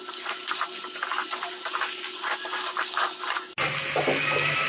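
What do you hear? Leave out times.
A metal spoon stirring cooked black chickpeas and sweet corn in a steel pan, clinking and scraping against the pan in irregular, rapid clicks.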